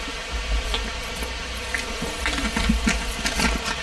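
A man drinking water from a bottle: faint swallows and small mouth and bottle clicks over a low steady room hum.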